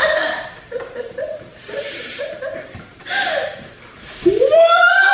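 People stifling laughter: a run of short, held-back chuckles and a couple of breathy snickers through the nose, then a louder vocal sound rising in pitch near the end as the laughter breaks out.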